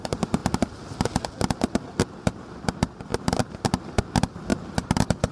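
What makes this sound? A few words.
fireworks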